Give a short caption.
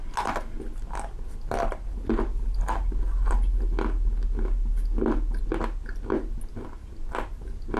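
Biting and chewing a dry, hard plate of edible clay, heard close up as many sharp crunches.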